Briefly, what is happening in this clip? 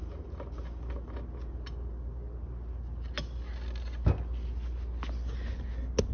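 Small metal screws and a screwdriver clicking and clinking on a workbench as a ceiling fan motor's cover is unscrewed and handled.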